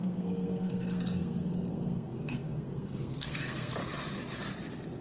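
A person eating: biting and chewing food, with a louder crunching, scraping burst about three and a half seconds in.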